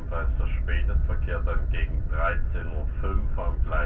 in the train, approaching leipzig, announcement
soundmap d: social ambiences/ listen to the people - in & outdoor nearfield recordings